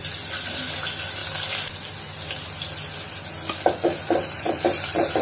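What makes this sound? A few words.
frying onions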